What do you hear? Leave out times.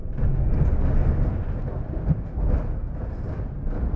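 Cog-wheel railway car running along the rack rail, heard from inside the car: a loud, steady rumble with rapid clicks and knocks from the running gear.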